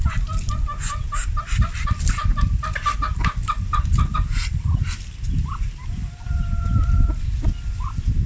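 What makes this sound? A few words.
chicken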